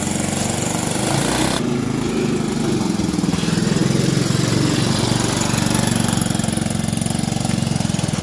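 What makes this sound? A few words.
mini jeep engine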